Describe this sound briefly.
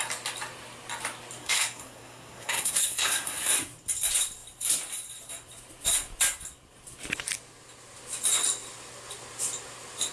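A small hard toy skittering and clattering across a bathtub floor as a cat bats it around.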